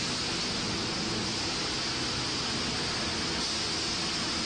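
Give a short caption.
Particle board sanding line machinery running: a loud, steady industrial din with a constant high hiss over a low hum.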